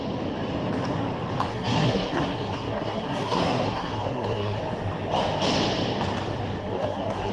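Ice hockey skates scraping and carving on the ice, with several sharp clacks of sticks and pucks, the loudest right at the start, over a steady low rumble in the rink.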